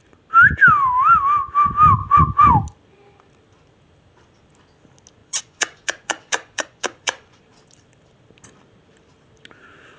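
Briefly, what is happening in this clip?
Indian ringneck parakeet giving short whistled notes that swoop up and down, with clicks between them.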